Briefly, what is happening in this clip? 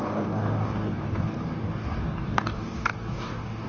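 A motor vehicle passing on the road above.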